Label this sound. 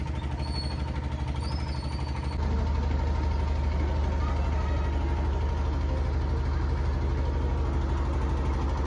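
truck engine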